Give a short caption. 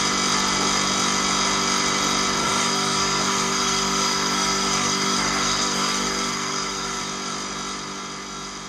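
Refrigerator running.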